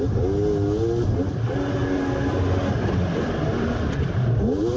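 Vehicle engine running and revving, its pitch rising near the start, holding with a slight waver, and rising again near the end, over a steady low rumble.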